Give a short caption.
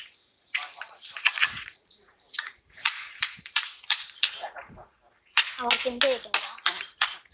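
Knife blade striking and cracking a large freshwater snail shell against a stone.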